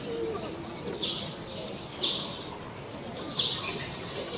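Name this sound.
chirping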